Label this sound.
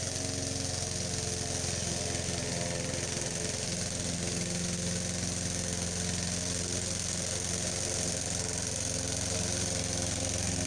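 lawn mower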